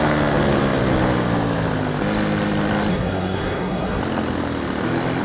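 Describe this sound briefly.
A VeloSolex moped's small two-stroke engine running at a steady buzz.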